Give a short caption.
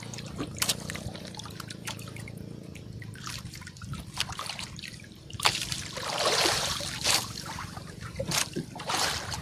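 Sea water sloshing and trickling at the side of a small outrigger boat, with scattered small knocks and clicks from handling the fishing line.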